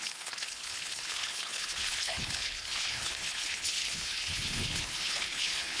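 New York strip steaks sizzling in a ripping hot cast iron pan as butter goes in: a dense, steady crackle. A couple of low dull bumps come about one and a half and four and a half seconds in.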